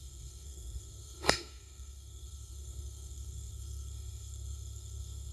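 A golf driver striking a ball off the tee: one sharp crack about a second in. Insects chirr steadily behind it.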